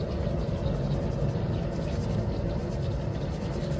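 Steady hiss and hum of vegetable oil heating up in the pot for deep frying, getting hot and ready for the fish.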